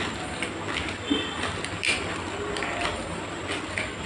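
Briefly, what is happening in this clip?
Crisp fried fuchka (pani puri) shells crackling as a fingertip breaks a hole in the top and potato filling is pressed in: a few sharp crackles.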